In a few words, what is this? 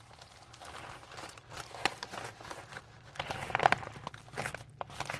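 plastic mailer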